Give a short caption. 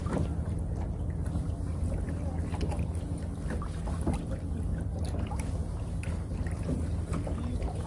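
Steady low hum of a small fishing boat's engine running, with a few faint ticks and knocks.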